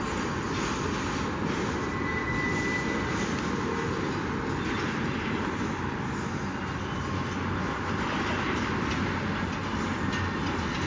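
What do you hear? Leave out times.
Empty intermodal well cars of a slow-rolling Union Pacific freight train passing close by: a steady rumble of steel wheels on rail, with frequent rattles and clanks from the cars.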